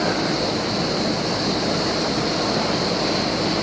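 Steady ambience of wind and sea water, with a faint even high-pitched hiss above it.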